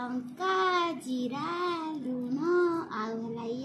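A young child singing a string of short sung phrases, the pitch gliding up and down between them.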